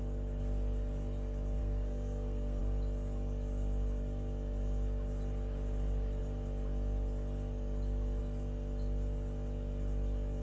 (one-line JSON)
{"title": "vacuum cleaner, loft - Köln, refrigerator", "latitude": "50.92", "longitude": "6.95", "altitude": "55", "timezone": "GMT+1"}